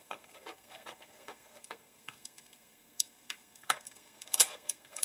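Scattered small clicks and taps of a plastic GoPro handlebar mount and its thumbscrew being turned tight on a metal carabiner, with a few louder clicks about three and a half to four and a half seconds in.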